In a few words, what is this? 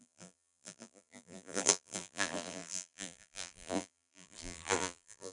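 camera handling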